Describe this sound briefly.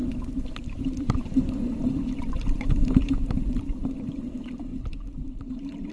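Muffled underwater sound picked up by a camera held below the surface: a steady low hum with water noise.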